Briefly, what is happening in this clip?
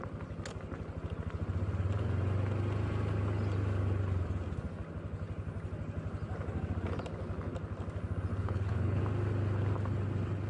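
Motorcycle engine running while riding along, its note rising and falling with the throttle.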